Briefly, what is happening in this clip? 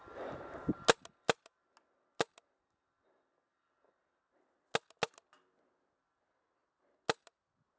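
RAP4 468 magfed paintball marker firing single shots, six sharp pops at uneven intervals.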